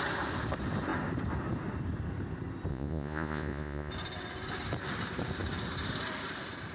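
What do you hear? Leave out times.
Demolition excavator with a grapple working a rubble pile: its diesel engine rumbles steadily, with scattered knocks of debris being handled.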